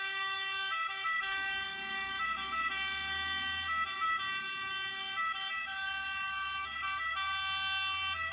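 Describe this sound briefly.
Iveco Magirus Turbotech fire engine on an emergency run, its siren sounding steady tones that step between pitches. The truck passes close by and drives away, and its diesel engine note drops in pitch as it goes.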